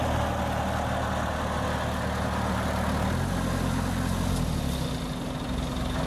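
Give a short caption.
Diesel engines of a Sumitomo HA60C asphalt paver and a steel-drum road roller running steadily.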